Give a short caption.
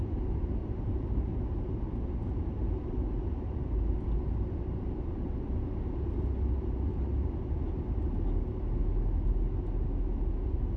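Steady low rumble of a car driving slowly in city traffic: engine and tyre noise heard from inside the cabin.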